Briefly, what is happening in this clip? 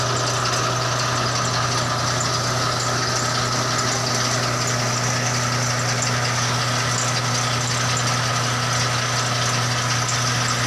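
Tractor-driven grain thresher running steadily: a constant engine hum mixed with the whir of the thresher's spinning shafts, pulleys and belts.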